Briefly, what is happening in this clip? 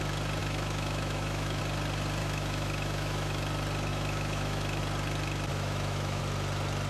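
Riding mower's small gasoline engine being cranked over by its starter in several broken bursts while a spray can is aimed into the intake.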